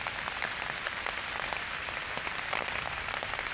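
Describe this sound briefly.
Steady rain falling, a constant hiss with many sharp taps of single drops close by.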